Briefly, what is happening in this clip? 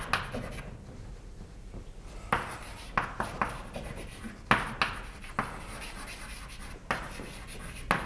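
Chalk writing on a blackboard: sharp taps and short scratching strokes in several bursts, with brief pauses between words.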